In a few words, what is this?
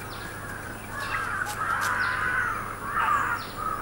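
crow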